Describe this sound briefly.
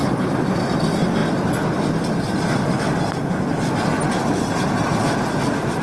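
Freight cars of a Florida East Coast Railway train rolling slowly past: a steady rumble of wheels on rail.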